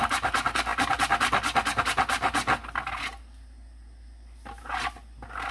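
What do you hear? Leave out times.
Wax candle being grated on a flat metal cheese grater.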